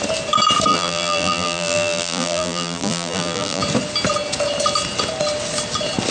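Bells on grazing livestock ringing and clanking irregularly, with scattered light clicks.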